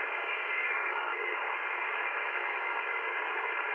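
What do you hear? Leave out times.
AOR AR8600 communications receiver in upper-sideband mode, tuned near 3.3 MHz on shortwave, putting out steady band-noise hiss laced with faint whistling carrier tones.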